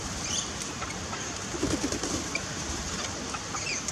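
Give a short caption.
Parrots at a backyard feeder, crimson rosellas among them: short scattered chirps and whistles and a few wing flutters, over a steady high hiss.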